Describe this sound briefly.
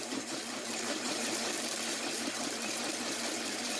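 Hamilton Beach personal blender running steadily as it purées soaked sea moss and distilled water into gel.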